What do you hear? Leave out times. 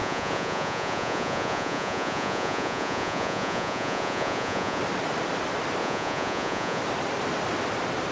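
River rapids rushing, a loud, steady sound of fast whitewater.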